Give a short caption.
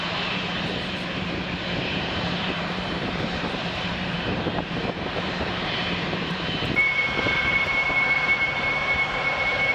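Boeing 777's twin jet engines running at low taxi power as the airliner taxis: a steady jet rush with a low hum.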